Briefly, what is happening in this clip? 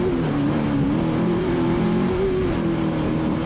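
Off-road trophy truck engine revving hard at racing speed, its pitch climbing and dropping again and again as the throttle is worked over the terrain, over a constant rush of wind and road noise.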